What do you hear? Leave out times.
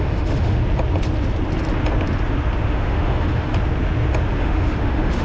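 Steady wind rumble on the microphone of a moving electric bicycle, loud and heaviest in the low end, with a faint steady tone underneath.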